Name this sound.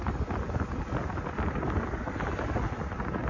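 golf cart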